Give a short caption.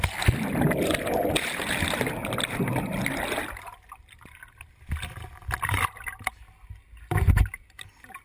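A jump from a bridge into a river, heard from a camera carried by the jumper: a faint steady hiss.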